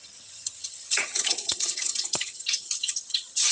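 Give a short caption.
Cumin seeds crackling and popping in hot oil in a pressure cooker.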